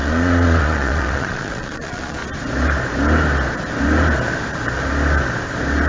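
ATV engine revved in short, repeated bursts as the throttle is opened and let off at low speed, the pitch rising and falling with each burst.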